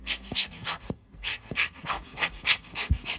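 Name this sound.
cloth rubbing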